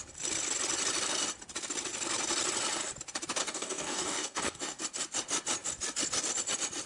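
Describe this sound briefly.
Long-handled cutting tool shaving a large spinning log on a wood lathe, a rasping scrape with rapid fine clicks of chips tearing off.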